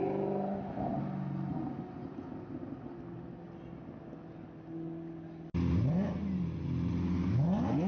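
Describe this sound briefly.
High-performance car engines revving hard, the pitch sweeping up and dropping back in repeated blips.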